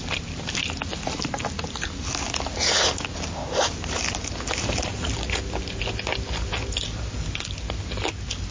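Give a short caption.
Close-miked chewing and crunching of rice with omelette and sambal matah eaten by hand, with many sharp, wet mouth clicks.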